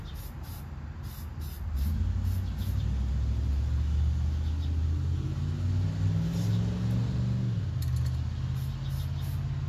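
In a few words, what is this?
vehicle engine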